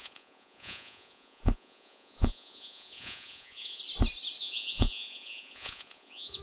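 Small songbirds chirping and whistling in quick rising and falling notes, over a row of about eight sharp taps and soft thuds under a second apart as small props are handled and set down; the loudest thuds come about one and a half seconds in.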